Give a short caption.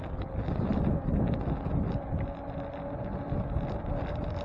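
Wind buffeting the microphone of a camera on a moving bicycle, with low rumble from riding over asphalt. A faint steady hum runs underneath, rising slightly in pitch.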